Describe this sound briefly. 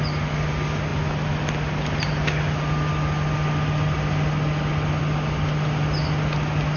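Steady low hum under an even background hiss, with a few faint short high chirps and soft clicks scattered through.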